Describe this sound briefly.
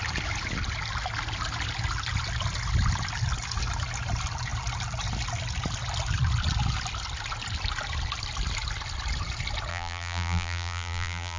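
Small creek trickling steadily over a shallow bed, with a low rumble underneath.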